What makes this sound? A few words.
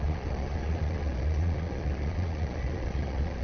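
car engine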